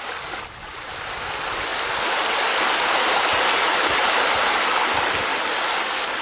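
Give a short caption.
Rushing water, like a waterfall pouring into a pool.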